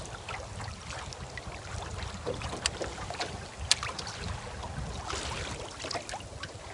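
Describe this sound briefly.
Wind rumbling on the microphone.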